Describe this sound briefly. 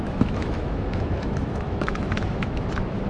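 Footsteps on gravel and loose stones at a creek's edge: irregular crunches and clicks over a steady rushing noise.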